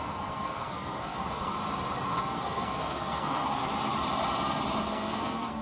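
Steady engine noise of a heavy vehicle running, with a low hum, a little louder in the second half.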